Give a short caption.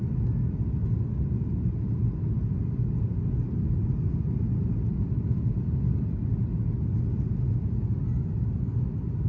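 Cabin noise inside a Boeing 737 MAX 8 during the takeoff roll and initial climb: a steady low rumble of the CFM LEAP-1B engines at takeoff thrust and rushing air, with a faint steady whine above it.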